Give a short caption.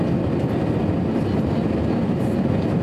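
Steady cabin noise of an Airbus A340-300 climbing after takeoff: the drone of its four CFM56 engines and the rush of air past the fuselage, with a faint low hum running through it.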